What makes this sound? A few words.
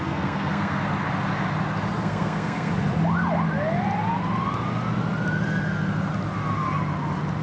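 siren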